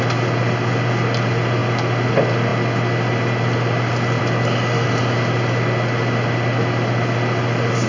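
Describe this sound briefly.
A small paint roller loaded with white paint, squishing softly as it is worked in the tray and rolled over wooden boards, under a steady low hum. A few faint light clicks.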